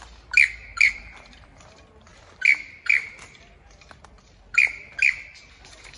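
Superb lyrebird calling loudly: three pairs of short, sharp notes. Each note sweeps up and then holds briefly, the two notes of a pair come about half a second apart, and the pairs repeat about every two seconds.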